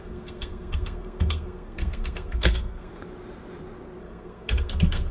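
Typing on a computer keyboard: a run of keystrokes for about three seconds, a pause, then a few more keystrokes near the end.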